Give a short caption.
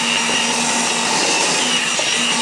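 Bench drill press running steadily, its motor whining and hissing as the bit bores holes through a plywood board. A low hum in it drops out and comes back several times.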